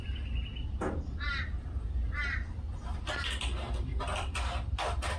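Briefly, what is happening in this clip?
A cardstock sheath pattern being cut out by hand.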